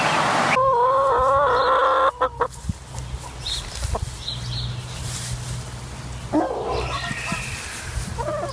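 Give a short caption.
Domestic hens clucking.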